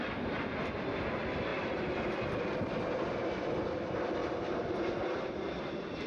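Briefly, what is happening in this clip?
Military jet engines at full power on departure, a loud steady roar with a high whine that slowly falls in pitch as the jet passes and draws away.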